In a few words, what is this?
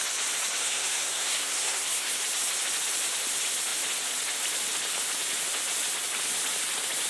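hiss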